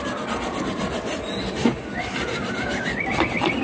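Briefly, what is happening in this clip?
Toothbrush bristles scrubbing rapidly back and forth over a graphics card's circuit board, a fast, dense scratching.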